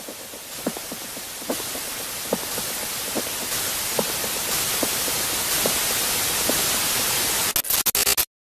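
Television-style static hiss, growing steadily louder over about eight seconds, with soft regular knocks a little more than once a second beneath it. Near the end the static breaks into a stutter and cuts off to dead silence.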